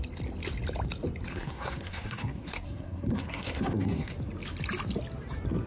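Water splashing and sloshing beside a plastic kayak hull as a muddy slide sandal is swished clean in creek water, then a hand swishes in the water; irregular small splashes with a single sharp knock near the middle.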